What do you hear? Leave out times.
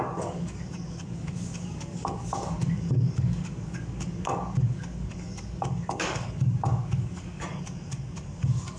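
Wooden pestle pounding and grinding dry-roasted oats in a marble mortar.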